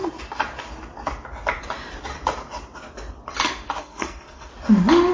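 A person humming a wavering note, breaking off after about a second, then light clicks and taps of cardboard kit pieces being handled and fitted together. Humming starts again near the end, rising and then held.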